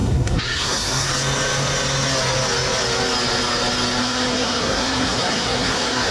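A 4.5-inch angle grinder with a paint-remover strip disc runs against steel plate, stripping mill scale off the metal. About half a second in, the motor's pitch rises quickly, then holds steady under a bright, continuous hiss.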